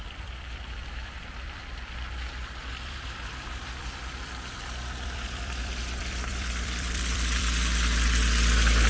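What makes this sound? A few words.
train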